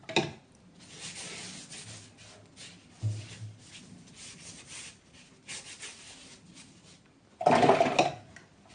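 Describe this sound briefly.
A paintbrush swished and scrubbed across watercolour paper in a series of strokes.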